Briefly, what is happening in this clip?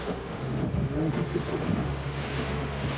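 Wind buffeting the microphone and choppy waves splashing against a boat's hull.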